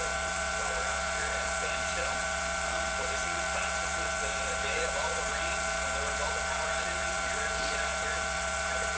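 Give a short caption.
Steady electrical buzz and hum, made of many held tones, with a man's speech faint and indistinct beneath it.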